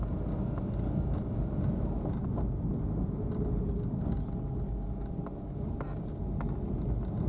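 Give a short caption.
A car driving slowly over a rough dirt track, heard from inside the cabin: a steady low rumble of engine and tyres, with scattered clicks and knocks from the uneven surface.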